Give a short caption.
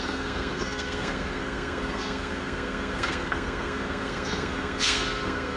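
Steady mechanical hum of a running machine.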